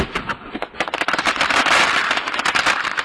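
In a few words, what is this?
bang snaps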